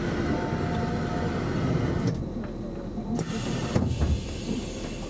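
Stopped commuter train at a platform: a long hiss of air, then two sharp knocks about half a second apart, typical of the train's sliding doors closing.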